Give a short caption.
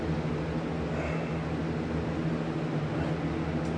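Electric fan running steadily: a constant rush of air over a low motor hum, loud enough that it has to be turned down.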